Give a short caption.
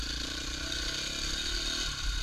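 KTM EXC-F 450's single-cylinder four-stroke engine running as the trail bike is ridden over a rutted dirt lane.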